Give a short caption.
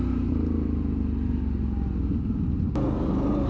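ATV engine running under way on a mountain trail, its revs rising and falling.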